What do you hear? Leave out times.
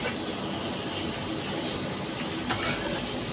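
Shrimp stir-frying in a nonstick frying pan: a steady sizzle, with the spatula scraping and clicking against the pan at irregular intervals as the shrimp are turned.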